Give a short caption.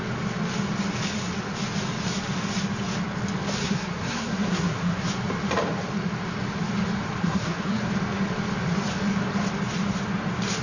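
Batter-coated chicken deep-frying in a large wok of hot oil: a steady sizzle with constant crackling, over a low steady rumble.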